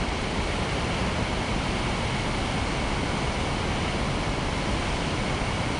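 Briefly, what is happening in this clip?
Steady rush of wind over a wing-mounted camera, with the Rotax 447 two-cylinder two-stroke engine of a Mini-Max 1600R ultralight running underneath in flight. The noise holds even throughout, with no change in level.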